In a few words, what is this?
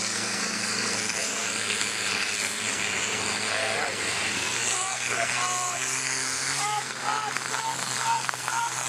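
tractor engine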